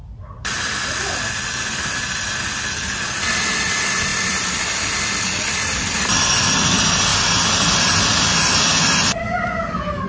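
A DeWalt 18V brushless cordless combi drill spins a steel wire cup brush against a rusty steel EZ curl bar, stripping the rust with a steady, harsh, hissing scrub. It starts about a second in, grows louder in two steps, and cuts off about nine seconds in.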